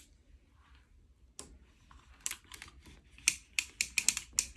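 Quick, irregular clicks and taps from hands working a tape measure along a plastic-covered diamond painting canvas, sparse at first and coming thick and fast in the second half.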